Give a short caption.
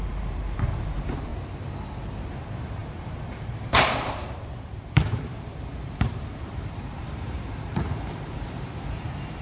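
Basketball bouncing on a hard court floor and shots hitting the hoop.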